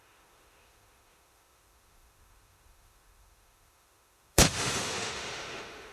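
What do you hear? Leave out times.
A single sharp blast of a small dynamite charge detonated on the gravel floor of a quarry.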